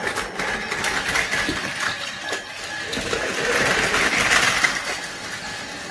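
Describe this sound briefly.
Battery-powered Tomy Plarail toy trains running on plastic track, their small electric motors whirring with a rapid clicking clatter.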